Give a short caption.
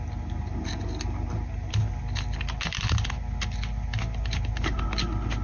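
Irregular small clicks and taps of fingers and a small tool handling the metal and plastic parts of a cassette deck's tape transport and motor circuit board, over a steady low hum.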